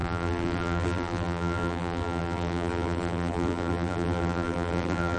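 Steady low rumble of wind buffeting the microphone, with a faint thin high tone that comes and goes.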